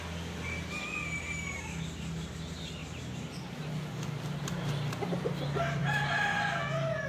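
Rooster crowing: a long crow, loudest about six and a half seconds in, that falls away at its end. A fainter call comes about half a second in, and a steady low hum runs underneath.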